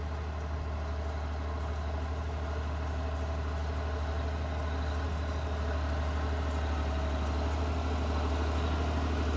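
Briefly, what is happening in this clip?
Massey Ferguson 3080 tractor's diesel engine working under load as it pulls a plough through the soil.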